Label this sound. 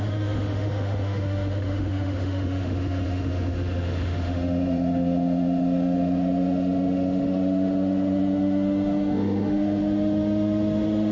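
motorcycle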